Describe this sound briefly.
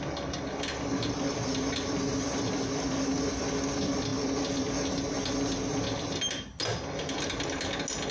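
SIEG SC4 bench lathe running while its threading tool cuts an M10 × 1.5 thread in steel: a steady machine hum with crackling from the cut and chips.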